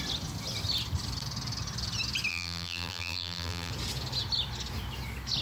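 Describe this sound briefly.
Little wattlebird giving loud, harsh, repeated calls.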